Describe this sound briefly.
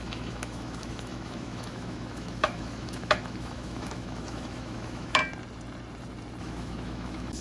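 Pork cooking in its marinade in a pan, with a few sharp knocks of a wooden spatula against the pan.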